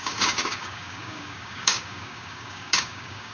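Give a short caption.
Nonstick frying pan of spaghetti being shaken on an electric stove burner.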